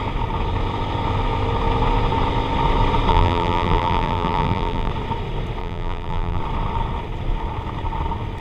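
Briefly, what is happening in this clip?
Motorcycle engine running while the bike is ridden along a dirt road, its pitch rising and falling a few times with the throttle.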